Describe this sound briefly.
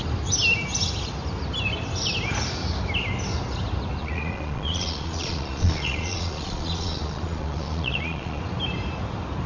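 Several songbirds chirping and singing in short, repeated phrases over a steady low background rumble.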